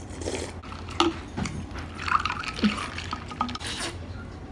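A person drinking an iced drink from a glass mug: sips and swallows, with short clicks of ice cubes against the glass.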